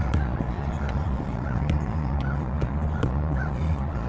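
A soccer ball being juggled: dull thumps of foot touches on the ball, four clear ones about a second or so apart, the last the loudest, with birds calling in the background.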